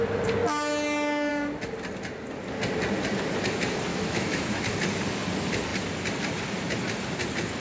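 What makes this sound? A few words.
freight train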